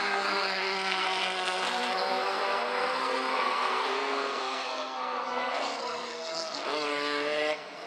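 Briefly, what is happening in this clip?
Rallycross race car engines revving hard, the pitch climbing through each gear and dropping back when the drivers lift, over and over as the cars lap the track.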